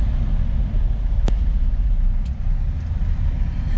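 Low, steady rumble of a Mitsubishi Pajero on the road, with one sharp click about one and a half seconds in and a fainter one a second later.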